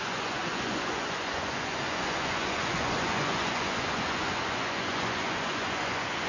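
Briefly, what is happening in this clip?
Sea surf washing steadily, swelling and easing slowly in long surges.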